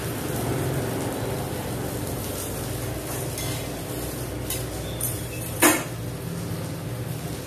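Onion paratha frying in ghee on a tawa over a gas stove, a steady sizzle, with the clink of a metal spatula against the pan. A few sharp knocks, the loudest about five and a half seconds in.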